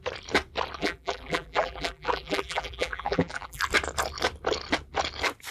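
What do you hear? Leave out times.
Close-miked chewing of a bite of spicy seafood boil.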